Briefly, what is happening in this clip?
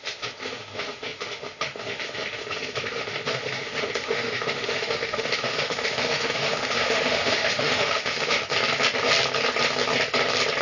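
Corn popping in a gas-heated popcorn machine kettle.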